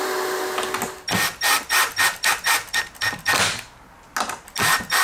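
A steady hum stops about half a second in. Then a hand tool works on the pine door frame's hinge recesses in quick, even scraping strokes, about four a second, with a short pause near the middle.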